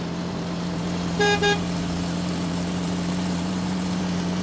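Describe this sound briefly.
Diesel tractor and truck engines running in a steady drone.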